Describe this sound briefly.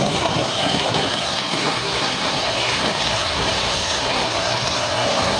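Fiat 480 tractor's diesel engine running steadily under load as it pulls a tillage implement across the field.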